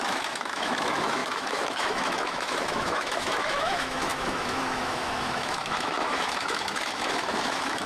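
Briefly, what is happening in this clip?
Continuous crackling and clattering of white plastic scrap being scooped, dropped and crushed by the bucket of a Hyundai HX220AL excavator, with the excavator running underneath.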